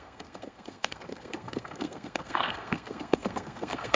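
Horses' hooves clip-clopping: many irregular hoofbeats, several a second, with a short breathy noise about two and a half seconds in.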